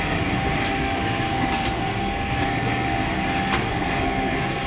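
Steady background hum and hiss, with a few faint light clicks.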